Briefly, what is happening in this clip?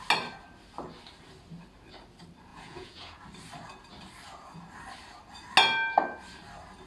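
Yeast dough being worked by hand in a glass mixing bowl, with knocks against the bowl.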